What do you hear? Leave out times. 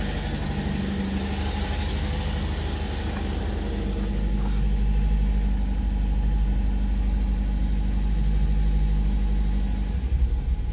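MGB GT's 1.8-litre B-series four-cylinder engine idling cold, with a tapping noise from the engine.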